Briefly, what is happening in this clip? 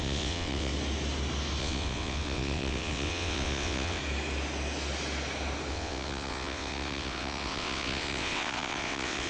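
De Havilland Canada Dash 8 twin-turboprop taking off at full power.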